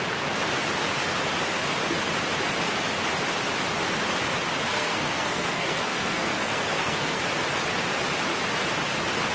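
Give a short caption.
Small waterfall splashing down onto rocks, a steady even rush of falling water.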